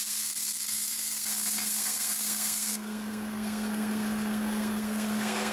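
Wire-feed welder arc crackling and sizzling as angle iron is tack-welded inside a steel drum, stopping about two and a half seconds in, over a steady low hum.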